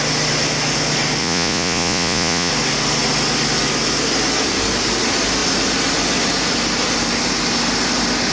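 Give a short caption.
Paccar MX13 inline-six diesel engine running steadily at idle on a test stand, just after starting.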